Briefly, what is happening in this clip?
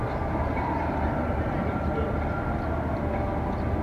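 Train running on the tracks, a steady low rumble with no sudden events.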